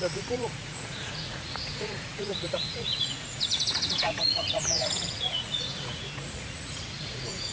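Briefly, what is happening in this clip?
Small birds chirping on and off over a faint outdoor background.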